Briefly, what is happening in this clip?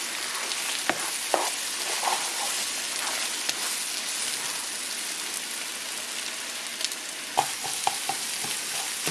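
Beaten egg sizzling steadily in a hot frying pan beside diced potatoes, ham and broccoli leaves, with scattered scrapes and taps of a plastic spatula as the egg is broken up and scrambled.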